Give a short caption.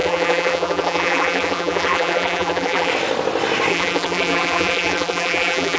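A steady machine drone with a fast, even pulsing, and a hiss that swells and fades in a regular rhythm over it.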